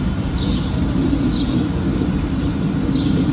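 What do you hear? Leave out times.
Small birds chirping again and again over a steady low outdoor rumble.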